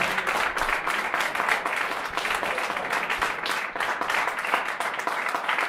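Concert audience applauding: a dense patter of many hands clapping.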